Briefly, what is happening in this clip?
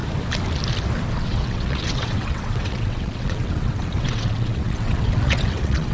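Wind buffeting the microphone.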